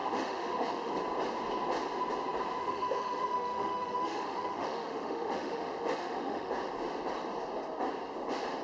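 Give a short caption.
New York City R142A subway train running alongside the platform, wheels clicking over the rail joints.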